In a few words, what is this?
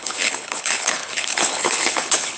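chip bag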